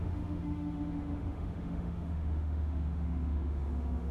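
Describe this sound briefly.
Onboard running sound of a JR 205 series motor car (MoHa 205-270) with external-fan DC traction motors. The motor whine falls steadily in pitch as the train slows, over a continuous rumble of wheels on track.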